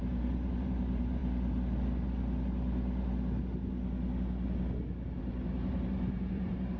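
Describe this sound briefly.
Caterpillar C9 diesel engine of an Atlas Copco ROC F9CR crawler drill rig running steadily as its hydraulics raise the boom and drill feed upright.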